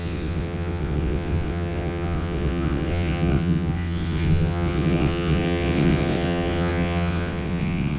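Street traffic: a car engine running close by, with a swell of noise about five and a half to six and a half seconds in as a vehicle goes past.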